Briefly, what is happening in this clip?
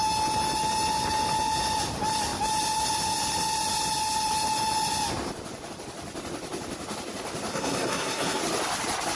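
Steam locomotive whistle held on one long steady note.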